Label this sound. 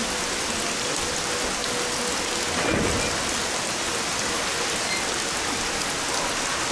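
rain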